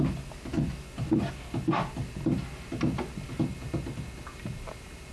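Quick, hollow wooden knocks, about two a second, as a paintbrush is worked against the inside of a plywood boat hull. They fade out near the end.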